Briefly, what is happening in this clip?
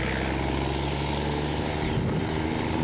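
A large flock of perched birds chattering and squeaking continuously.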